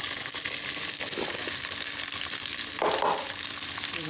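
Chopped okra sizzling as it drops into hot mustard oil in a kadhai, a loud, even frying hiss. About three seconds in comes a short, louder clatter.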